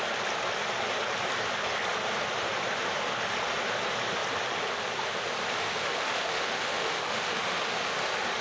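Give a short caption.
Small woodland stream swollen with snowmelt, rushing over rocks and a low cascade.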